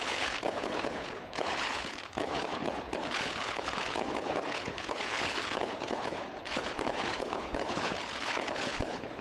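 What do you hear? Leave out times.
Aerial fireworks display: a dense, unbroken run of shell bursts and bangs, one on top of the next with no pause.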